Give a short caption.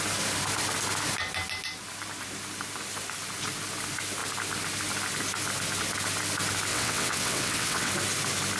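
Food bubbling and crackling as it cooks on the stove, a dense patter of small pops over a steady low appliance hum.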